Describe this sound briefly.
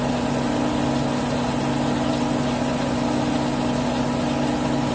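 Bosch WAT28490NL front-loading washing machine spinning on a spin-only cycle set to 1400 rpm.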